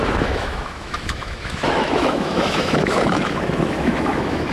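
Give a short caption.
Wind buffeting the microphone over small waves washing onto a sandy beach, with splashing as a hooked striped bass is dragged through the shallows. The noise swells and falls in gusts.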